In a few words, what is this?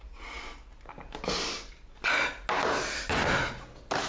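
crying person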